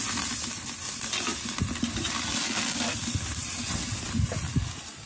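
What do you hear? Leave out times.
Ribeye steaks sizzling as they sear on a hot cast iron grate over lump charcoal, at about 600°F, with scattered pops and crackles from the fire.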